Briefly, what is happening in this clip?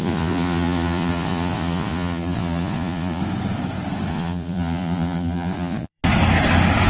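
Yanmar AW70V rice combine harvester running steadily under load, its diesel engine and threshing machinery giving a constant mechanical din.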